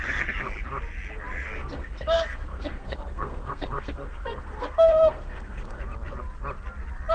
Dumfries, UK - barnacle geese flyover ...
barnacle geese flyover ... xlr sass to zoom h5 ... bird calls ... mallard ... canada ... wigeon ... whooper swan ... shoveler ... wigeon ... carrion crow ... blackbird ... time edited extended unattended recording ...